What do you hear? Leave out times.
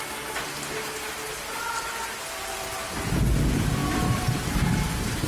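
Steady rain with held, changing tones over it.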